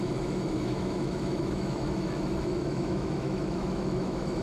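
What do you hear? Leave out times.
Steady mechanical drone with a strong low hum and a faint high whine, changing abruptly in character several times.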